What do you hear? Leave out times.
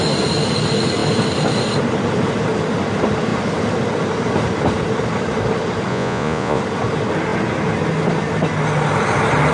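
KiHa 40 diesel railcar running along the line.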